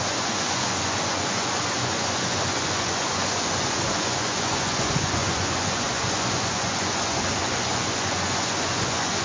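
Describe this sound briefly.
Steady rushing of a small stream's water tumbling over a low drop, an even noise that does not change.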